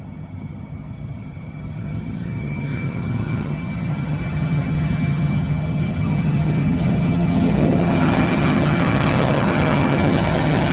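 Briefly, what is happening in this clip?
Twin jet engines of a Boeing 737 spooling up to takeoff thrust and accelerating down the runway: a steady whine grows into a loud, sustained jet noise that sweeps past with its tones falling in pitch.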